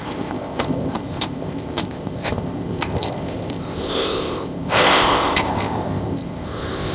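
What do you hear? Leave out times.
Close-up chewing and wet mouth noises of a man eating a grilled oyster, with a few louder breathy bursts and scattered sharp clicks.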